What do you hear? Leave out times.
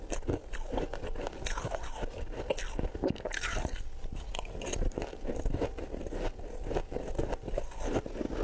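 A person biting and chewing ice close to the microphone: dense, unbroken crunching with no pauses.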